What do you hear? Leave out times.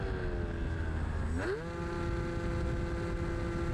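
Onboard sound of a radio-controlled model aircraft in flight.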